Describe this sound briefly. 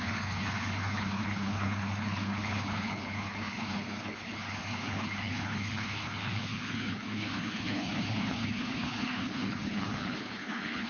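Cessna 208B Grand Caravan's PT6A turboprop running at taxi power: a steady turbine whine over the propeller drone.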